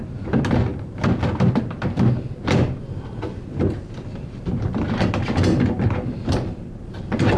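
KitchenAid refrigerator's plastic freezer drawer being worked onto its metal slide rails: a quiet string of light clicks and knocks, with a few sharper knocks about a third of the way in, past the middle and near the end.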